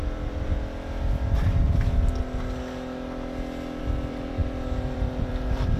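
A steady low motor hum, like an engine running nearby, under uneven low rumbling from wind on the microphone.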